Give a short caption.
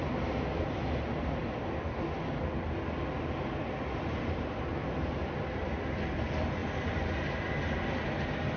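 A snowplow truck running along the snowy street.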